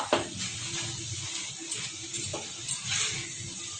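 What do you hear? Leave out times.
Grated bottle-gourd halwa sizzling in ghee in a steel pan as it is roasted and stirred with a silicone spatula.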